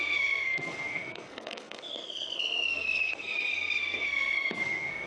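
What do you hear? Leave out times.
Fireworks display.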